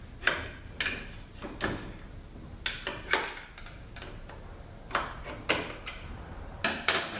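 Scattered metal clicks and knocks, about ten over several seconds, from tools and parts of a ZF 5HP24 automatic transmission being handled during teardown.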